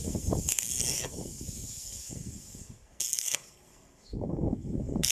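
Stick (arc) welder crackling as the electrode burns against a steel exhaust pipe, mending the pipe where it broke. It comes in two spells with a short break a little past the middle, when the arc goes out and is struck again.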